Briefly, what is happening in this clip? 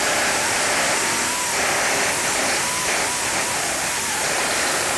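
Air-powered pneumatic nibbler running loud and steady, its air hiss mixed with the rapid chatter of the punch, as it cuts its way through the sheet-steel fender.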